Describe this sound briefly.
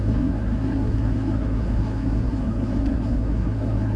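Outboard motor on a small sailboat's stern running steadily, pushing the boat along: a constant low engine hum.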